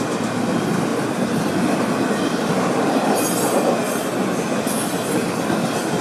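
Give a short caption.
Empty Florida East Coast Railway intermodal freight cars (double-stack container cars and trailers) rolling steadily past, their wheels rumbling and clacking on the rails. Several times the wheels give brief high-pitched flange squeals.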